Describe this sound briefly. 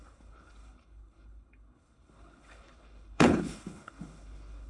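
Objects being handled in a cardboard box of old household things.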